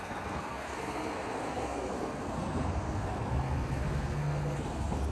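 City street traffic noise, a steady wash of passing vehicles. A low engine hum swells about halfway through, as a vehicle passes close by.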